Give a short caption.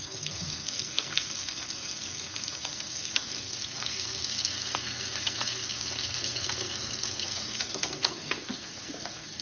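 Kitchen faucet running into a stainless-steel sink as hands are washed under the stream, with small splashes.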